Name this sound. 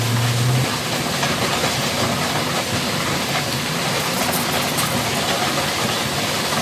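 engine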